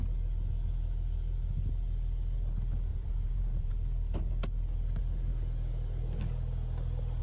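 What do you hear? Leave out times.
Mercedes-Benz SL 450's power-retractable hardtop folding down: a steady hum of the roof's hydraulic pump.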